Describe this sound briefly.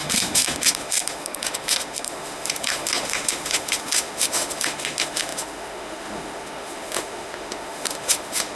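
Small sharp clicks or snips in irregular flurries over a quiet background.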